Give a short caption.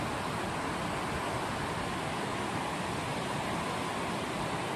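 Steady rushing of stream water.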